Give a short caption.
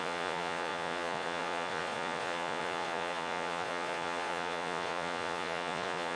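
Colchester lathe running steadily under load while a carbide insert turns a 4140 steel shaft: an even machine whine with a steady cutting hiss.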